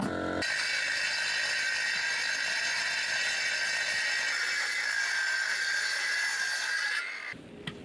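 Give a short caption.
A steady hum with a regular click.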